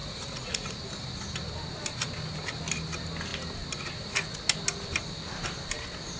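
Sparse, irregular light clicks and taps of small metal parts and tools being handled as a motorcycle carburetor is refitted to its intake manifold, over a faint steady high-pitched whine.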